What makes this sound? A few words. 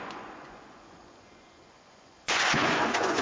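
gunshot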